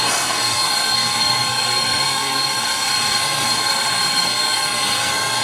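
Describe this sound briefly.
Steam venting from the 1913 0-4-0 steam locomotive #30.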